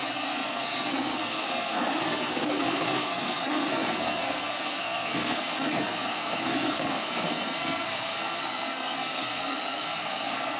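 Two-beater handheld electric mixer running steadily, whipping egg-white marshmallow mixture in a stainless steel pot, with occasional light knocks of the beaters against the pot.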